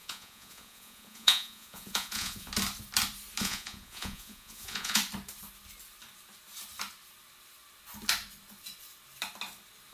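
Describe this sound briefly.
Spruce door boards knocking and clattering against each other as the rails and slats of a barn door are handled and fitted together.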